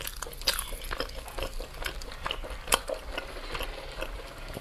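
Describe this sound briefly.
Close-miked chewing of spiced roast chicken, heard as a dense, irregular run of short mouth clicks and smacks.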